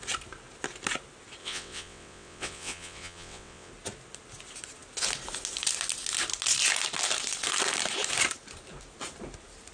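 Trading cards slid and flicked through by hand, making light scattered clicks; about five seconds in, a foil hockey card pack is torn open and its wrapper crinkles loudly for about three seconds.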